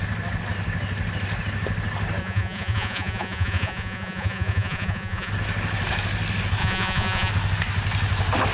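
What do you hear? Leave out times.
A small engine running steadily, a low pulsing hum, with indistinct voices.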